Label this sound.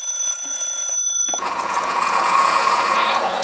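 alarm clock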